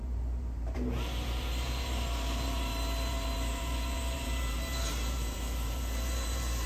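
SawStop table saw running, its blade cutting through a thick walnut block, with a steady low motor hum under the noise of the cut; the cutting noise picks up about half a second in.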